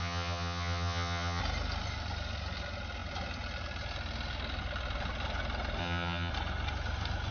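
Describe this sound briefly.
Heavy diesel machinery engine running steadily.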